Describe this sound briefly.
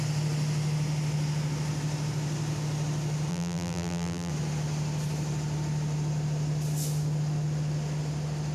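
A diesel-hauled passenger train's coaches rolling slowly past, with the wheels rumbling on the rails over a steady, unchanging low drone of diesel engines.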